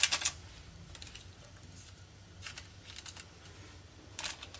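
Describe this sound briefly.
Crinkling and rustling of the small foil-plastic Maggi tastemaker sachets being torn open and shaken out.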